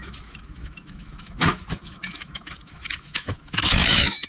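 Loose metal parts and tools clicking and clinking, then, about three and a half seconds in, a DeWalt cordless impact driver runs for half a second, driving down the clutch centre nut.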